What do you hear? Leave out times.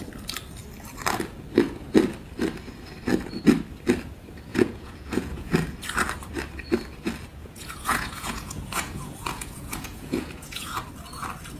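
Thin sheet ice being bitten and chewed.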